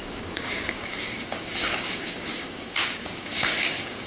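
A deck of silk-matt laminated Elemental Wisdom Tarot cards being shuffled by hand: soft sliding and rustling of the cards with a few short clicks, the sharpest about three seconds in.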